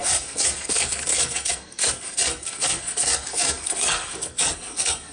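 A tomato being grated on a hand grater: an even run of rasping strokes, about three a second.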